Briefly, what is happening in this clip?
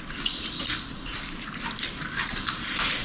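Light clinks and small wet clicks of a meal being eaten from plates, a dozen or so short ticks.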